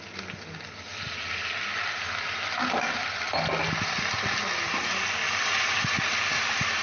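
Onions and ginger-garlic paste frying in hot oil in a kadhai: the sizzle swells about a second in as the paste goes in and then holds steady while a wooden spatula stirs it, with two short knocks around three seconds in.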